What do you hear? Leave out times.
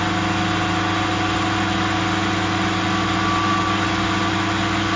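EBM-Papst W2E200 80 W AC axial fan spinning up on 60 Hz mains: a steady electrical hum under rising air noise, with a thin tone that climbs slowly in pitch as the fan gains speed.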